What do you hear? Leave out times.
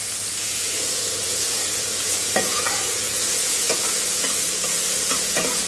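Pork belly sizzling in its own rendered fat in a nonstick frying pan over a high gas flame, with a metal spatula scraping and knocking against the pan several times as the meat is stirred.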